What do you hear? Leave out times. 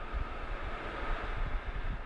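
Mercedes-Benz E320 CDI turbodiesel sedan cruising at highway speed, heard through a microphone mounted outside the car.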